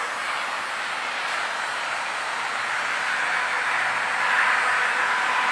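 Steady background room noise: an even hiss with a faint steady hum and no distinct events.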